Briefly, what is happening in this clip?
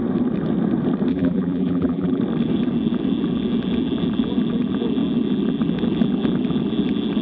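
Steady rush of wind and tyre-on-road noise from a road bicycle ridden at about 25–32 km/h.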